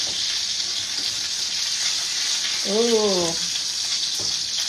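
Chicken cutlets frying in hot oil in a pan, a steady sizzle. About two and a half seconds in, a short voice sound rises and falls in pitch for under a second.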